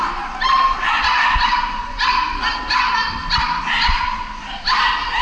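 A dog barking repeatedly in short, high-pitched yaps, about two a second, while running an agility course.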